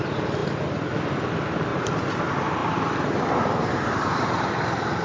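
Steady outdoor background noise, a broad hum that swells slightly in the middle, with a faint tick about two seconds in.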